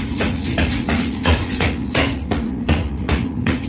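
Toy train running on plastic track out of sight: a faint steady motor hum with light, regular clicks about three times a second, typical of wheels crossing track joints.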